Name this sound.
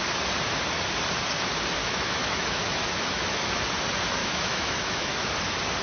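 river rapid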